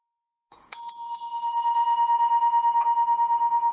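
A meditation bell struck once about half a second in, then ringing on in one long, slowly pulsing tone, the signal that ends the silent meditation.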